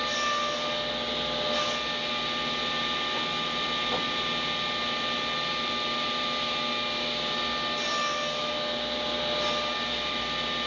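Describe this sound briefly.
Table saw running as a mitred frame held upright in a jig is pushed through the blade, with brief sharper bursts as the blade cuts into the corner.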